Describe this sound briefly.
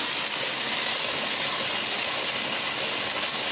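Automatic rice washing machine running with a steady, noisy rush while wet rice pours from its stainless steel discharge pipe into a tub.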